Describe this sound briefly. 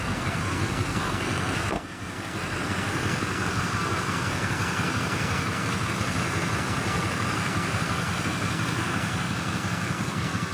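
6.6 L LBZ Duramax turbo-diesel V8 idling steadily.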